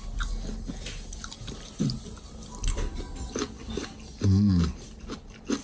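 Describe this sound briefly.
A person chewing mouthfuls of rice, Chinese sausage and stir-fried vegetables close to the microphone, with scattered light clicks from a metal fork on a ceramic plate.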